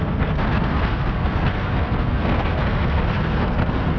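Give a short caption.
Motorcycle engine running steadily at road speed under heavy wind rush on the microphone, with tyre and road noise.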